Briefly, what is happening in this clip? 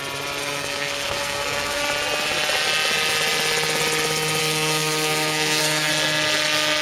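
Engine of a large radio-controlled model autogyro, driving its pusher propeller in flight with a steady pitched drone.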